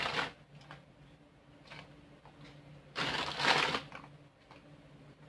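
Clear plastic zip-lock bag crinkling twice as hands dig into it, each rustle lasting under a second.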